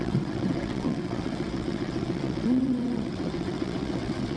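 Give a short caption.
Campervan engine running steadily as the van drives, heard from inside the cab as a constant low drone.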